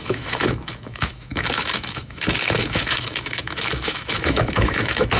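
Packaging crinkling and rustling as craft embellishments are handled and lifted out of a box, with one sharp click near the end.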